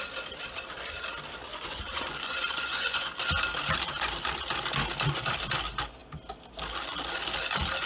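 A wire whisk beats eggs and sugar in a glass mixing bowl, its wires clicking rapidly against the glass, as the sugar is beaten in to dissolve. There is one sharper clink about five seconds in, and a brief pause just after it.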